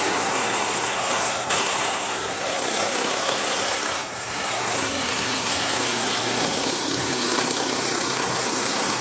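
Cordless power drivers running in spurts, driving screws into wooden framing.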